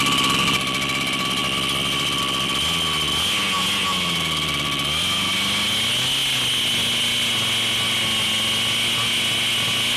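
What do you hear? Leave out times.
ベビット T40B two-stroke water-cooled gasoline engine for a radio-controlled boat, running on a test stand after repair.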